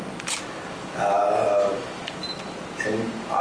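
Short phrases of speech with pauses between them, and a sharp click about half a second in.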